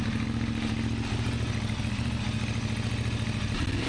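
Honda XL750 Transalp's parallel-twin engine idling steadily through an aftermarket slip-on exhaust, just after being started. It is being run for a couple of minutes on freshly changed oil as a leak check.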